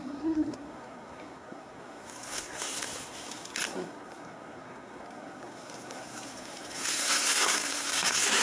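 Dry fallen leaves rustling and crunching underfoot, loudest for about two seconds near the end as a person turns and steps through the leaf litter, with a single sharp snap about four seconds in. At the start a low, wavering call fades out.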